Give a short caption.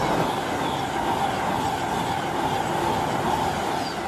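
Train passing on the main line: a steady, loud rush and rumble of wheels on rail.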